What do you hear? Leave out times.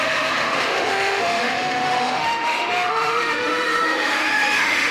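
Several racing motorcycle engines running at high revs, their overlapping notes rising and falling as the bikes accelerate out of a corner.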